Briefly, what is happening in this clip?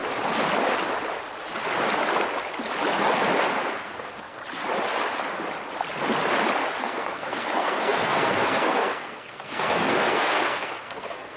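Ocean surf.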